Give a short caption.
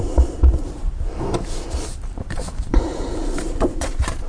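A rubber stamp mounted on a clear acrylic block being tapped repeatedly onto an ink pad to ink it.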